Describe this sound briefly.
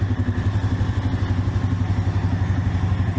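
Honda Rancher 420 ATV's 420 cc single-cylinder engine starts.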